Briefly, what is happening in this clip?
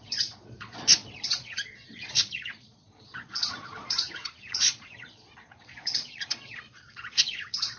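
A flock of budgerigars chirping and chattering, many short high calls overlapping without a break.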